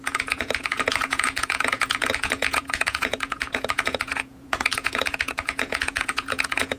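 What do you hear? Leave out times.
Fast typing on a Drop Carina mechanical keyboard with AEBoards Naevy V1.5 tactile switches, NovelKeys plate-mount stabilizers and Ducky x MK Frozen Llama keycaps: a dense, rapid stream of keystrokes with a few brief pauses.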